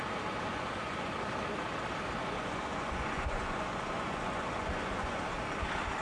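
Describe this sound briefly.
Large coach bus engine idling steadily.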